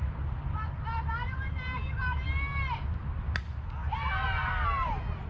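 High-pitched young voices calling and chanting, then a single sharp crack of a softball bat meeting the pitch a little past halfway, followed at once by a burst of excited yelling.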